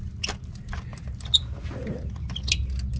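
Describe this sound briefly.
Irregular metallic clicking of a socket ratchet loosening a starter mounting nut, with scattered ticks and knocks of the socket and extension, over a low steady rumble.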